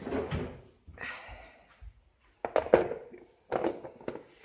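Rustling, then four irregular sharp knocks and thuds from someone moving about and handling things in a small room.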